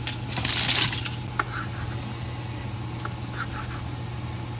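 Rustling and crinkling in the first second or so, then a steady low hum with a few light clicks.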